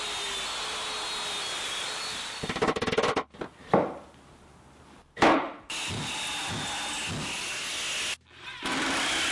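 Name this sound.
cordless drill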